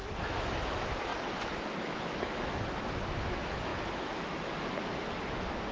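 Loud, steady rushing of a fast mountain river, an even roar with no break.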